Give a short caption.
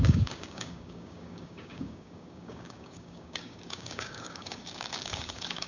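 Foil wrapper of a baseball card pack crinkling and tearing as it is opened by hand, in irregular bursts.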